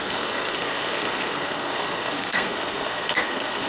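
Tektronix 321A oscilloscope's front-panel rotary range switch clicking into its detents as it is turned a step at a time: two sharp clicks under a second apart about two and a half seconds in, and a fainter one at the very end, over a faint steady hiss.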